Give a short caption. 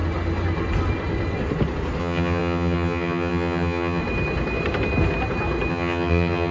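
Hong Kong seventh-generation tram No. 174, with AC traction drive, pulling away from a stop and running along street tracks: a steady rumble of motors and wheels on the rails.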